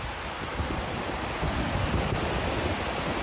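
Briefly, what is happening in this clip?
Wind blowing on the microphone.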